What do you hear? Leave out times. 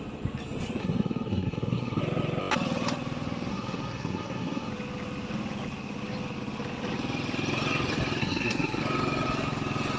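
Motorcycle engine running steadily while riding along a rough dirt road.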